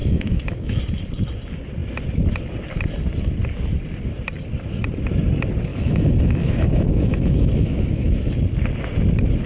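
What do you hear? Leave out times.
Mountain bike descending a rough dirt trail: wind buffets the microphone and the tyres rumble over dirt and rocks, with scattered clicks and rattles from the bike.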